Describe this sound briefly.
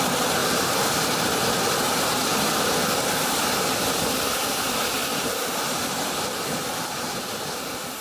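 High-pressure water jet from a LaserJet sewer-jetter nozzle blasting inside a drain pipe: a loud, steady hissing rush of spray against the pipe walls.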